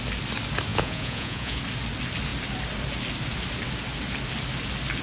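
Steady soft hiss with a few faint ticks and taps as metal tweezers lift butterfly stickers off a sticker sheet and press them onto a paper journal page.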